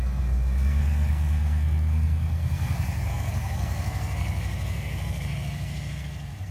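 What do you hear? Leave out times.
Classic car engine idling with a deep exhaust rumble.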